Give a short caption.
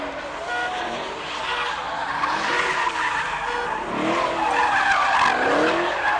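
A car doing a burnout or donuts: tyres squealing and skidding while the engine is revved up and down again and again.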